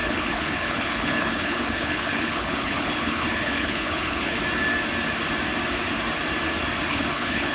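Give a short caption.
Laser engraving machine marking a Glock pistol slide.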